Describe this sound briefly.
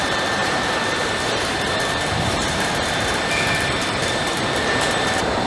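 Steady machinery noise of a car assembly line, where overhead conveyors carry car bodies: an even drone with faint steady high whines and scattered light clicks.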